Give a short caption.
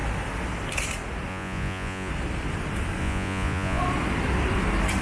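City street ambience.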